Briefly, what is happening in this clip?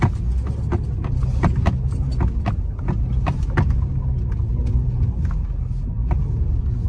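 SUV engine running at low crawling speed, heard inside the cab, with frequent rattles and knocks from the body and loose items as it bumps along a rough, narrow dirt trail.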